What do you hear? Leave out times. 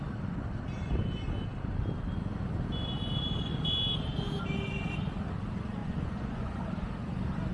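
Busy city street traffic: a steady rumble of engines and road noise, with motorbike and car horns honking again and again.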